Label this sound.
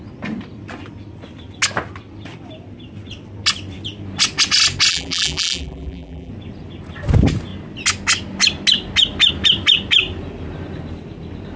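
bulbul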